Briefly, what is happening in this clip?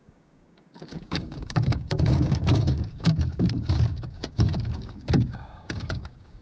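A bowfin flopping and thrashing on a boat floor.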